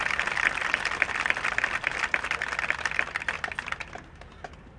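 Audience applauding, dense clapping that thins out and fades about four seconds in to a few scattered claps.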